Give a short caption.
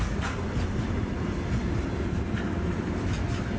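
Indian Railways freight train passing, its wagons rumbling with wheels clicking over the rail joints.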